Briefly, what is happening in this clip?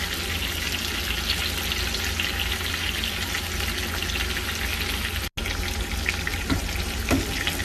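Flour-dredged liver slices frying in hot oil in a nonstick skillet, sizzling steadily. A few sharp clicks of a metal spatula against the pan come through now and then.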